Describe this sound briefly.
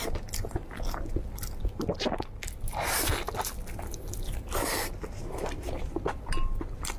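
Close-miked eating: a person biting into and chewing a battered food, with crunchy bites and chewing in repeated bursts.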